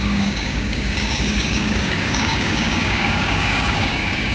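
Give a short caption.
Toy train passing close on plastic track, its wheels clattering in a rapid run of clicks.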